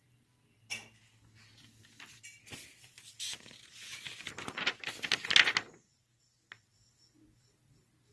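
Sheets of lined loose-leaf paper rustling and crackling as they are handled and shuffled on a stack. The sound grows louder over about five seconds, then stops abruptly, and a single light click follows.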